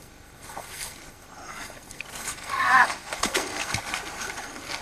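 Shallow river water splashing and sloshing as a giant wels catfish is wrestled by hand, in irregular bursts. The loudest moment, about three seconds in, is a short voice-like cry.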